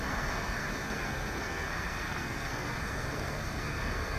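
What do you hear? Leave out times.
Steady low rumble of a helicopter circling overhead.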